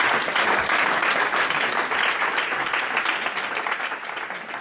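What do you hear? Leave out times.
Audience applauding.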